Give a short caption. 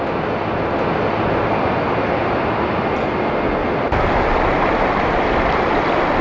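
Steady rushing noise.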